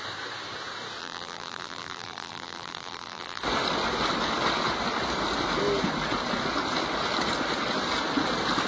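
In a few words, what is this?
stream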